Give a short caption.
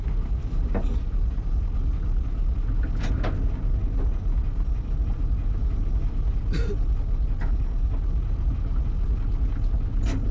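River taxi boat's engine running steadily under way, a continuous low rumble heard from on board, with a few short sharp knocks scattered through it.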